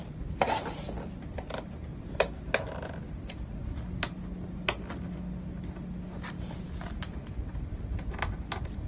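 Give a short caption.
Irregular clicks and taps of a plastic laptop case and small metal parts as a Chromebook's bottom cover is handled and its screws are removed with a screwdriver, over a low steady hum.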